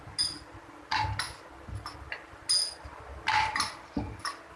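Rolling pin working paratha dough on a round metal rolling board, giving irregular light clicks and clacks with a short metallic ring. A faint steady hum runs underneath.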